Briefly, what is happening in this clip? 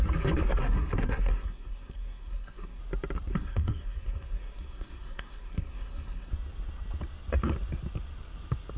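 Jeep Wrangler JL crawling over a rocky trail.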